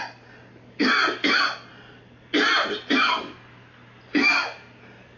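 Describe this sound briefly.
A person coughing in a long fit: about nine harsh coughs, several coming in quick pairs.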